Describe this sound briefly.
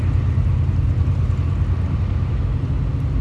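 Harbour waterfront ambience: a low, steady rumble.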